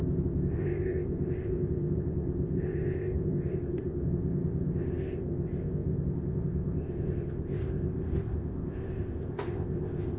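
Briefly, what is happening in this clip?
Steady electrical hum of a refrigerated drink vending machine's cooling compressor and fans, with faint scattered clicks and rustles over it.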